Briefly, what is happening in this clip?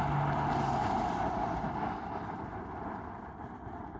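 Aggressive inline skates rolling and grinding on concrete and stone ledges, with many sharp clacks from landings and frames striking edges, and street traffic passing.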